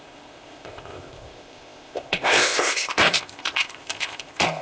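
Car tyre crushing a plastic toilet-brush holder: a dense crackle a little over two seconds in, then a string of sharp snaps as the plastic cup cracks and splits, with a last loud crack near the end.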